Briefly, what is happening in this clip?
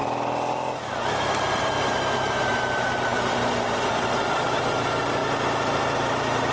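Motorcycle engine running under way, heard from on the bike over steady wind and road noise. The engine note drifts in pitch with speed.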